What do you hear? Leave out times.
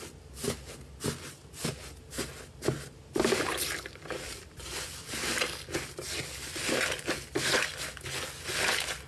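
Slime being squeezed, kneaded and pulled apart by hand.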